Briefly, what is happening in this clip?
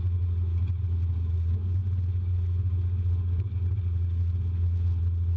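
Mercury 80 hp outboard motor running steadily as the rigid inflatable boat moves under way, a loud, even low drone.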